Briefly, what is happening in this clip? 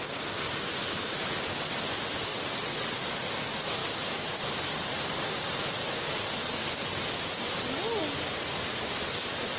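Steady, heavy rain, an even rushing hiss throughout.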